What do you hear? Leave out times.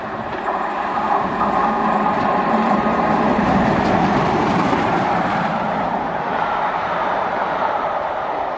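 Steam railtour double-headed by LMS Jubilee 45596 'Bahamas' and LNER B1 61306 'Mayflower' passing through a station at speed.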